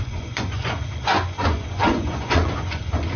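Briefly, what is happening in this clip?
Braided stainless-steel purge hose and its brass fitting being handled against brass boiler valves: irregular clicks, knocks and short rubs, over a steady low hum.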